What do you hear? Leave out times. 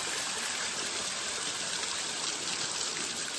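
Steady rush of water falling in a river cascade.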